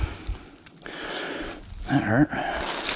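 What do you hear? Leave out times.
Mountain bike riding down a dirt singletrack: a loud steady rush of wind on the microphone mixed with tyre noise and the bike's rattling.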